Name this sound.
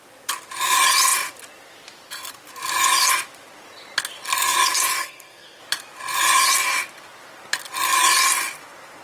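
knife sharpening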